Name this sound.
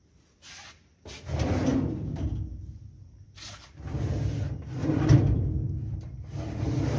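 cupboard door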